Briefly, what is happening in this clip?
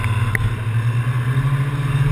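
Snowmobile engine running steadily while riding a trail.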